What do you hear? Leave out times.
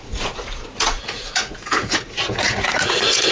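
Hands handling a roll of thread tape and small parts on a wooden desk.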